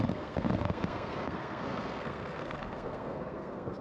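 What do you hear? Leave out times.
Röder 'Danke' 16-shot firework battery.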